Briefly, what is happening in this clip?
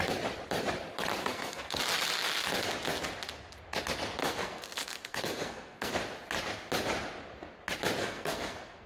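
Fireworks display: a rapid, irregular series of bangs as shells and comets launch and burst.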